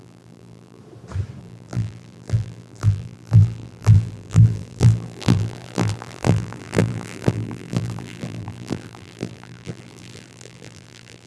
Sound effects > Human sounds and actions
walking angry
Angry walking in the forest
walking, forest, walk